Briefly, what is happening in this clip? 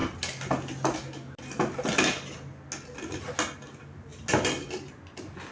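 Hard plastic car speakers and their plastic grille covers being handled and fitted together: irregular clacks, clicks and knocks of plastic against plastic.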